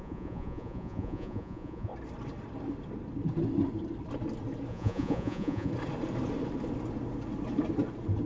Fleury, France - Saint-Pierre-la-Mer
recording in the rocks ( Saint-Pierre-La-Mer
Occitanie, France métropolitaine, France, 26 December, 15:50